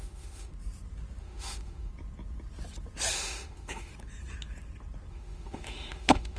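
Stifled laughter: short breathy snorts and exhales through the nose and covered mouth, with a stronger burst of breath about three seconds in. Two sharp clicks near the end are the loudest sounds.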